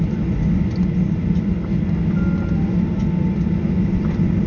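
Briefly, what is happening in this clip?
Steady cabin drone inside a Boeing 737 Next Generation airliner taxiing, from its CFM56 engines at taxi idle and the cabin air, low and even throughout.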